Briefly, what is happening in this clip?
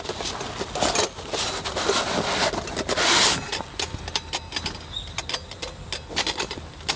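Hands handling padded camping-lantern cases: zippers opening, fabric rustling, and scattered light clicks and clinks of metal lanterns being lifted out.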